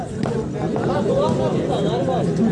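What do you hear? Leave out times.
A volleyball being hit during a rally.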